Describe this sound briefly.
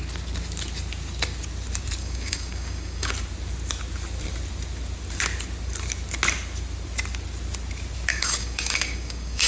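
Hands working a yellow plastic container to get soft clay out of it: scattered small plastic clicks and crinkles.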